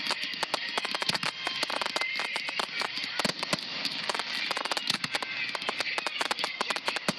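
Aerial fireworks in a finale barrage: shells bursting and crackling in quick succession, several bangs a second overlapping with no break.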